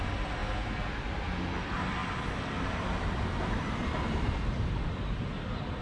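City street ambience dominated by the steady low rumble of passing motor traffic, easing slightly toward the end.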